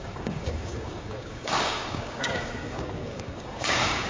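Two sharp impacts ringing in a large, echoing hall, one about one and a half seconds in and a louder one just before the end. The last is a badminton serve, a racket striking the shuttlecock. A brief squeak of a shoe on the court floor comes between them.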